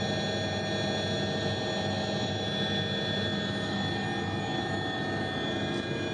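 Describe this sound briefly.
Cabin noise of an Agusta A109E Power twin-turbine helicopter in flight just after takeoff: a steady whine of several held tones over a constant rotor and engine drone.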